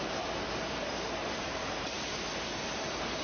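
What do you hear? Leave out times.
Automatic packing line running: the horizontal flow-wrap packing machine and its feed conveyor make a loud, steady noise with a constant hum.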